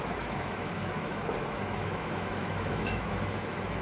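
Steel spoon clinking lightly against a stainless steel bowl as spice powder is tipped onto raw chicken: a quick cluster of clinks in the first half second and one more about three seconds in, over a steady low hum.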